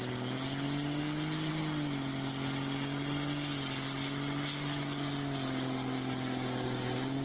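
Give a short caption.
Dodge Ram 2500 pickup doing a burnout. The engine is held at steady high revs, its pitch briefly wavering a few times, over the hiss of the spinning rear tyres.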